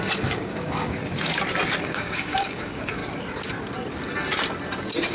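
Open cooking fire crackling under a wire grill of roasting sea urchins: irregular sharp clicks and pops throughout.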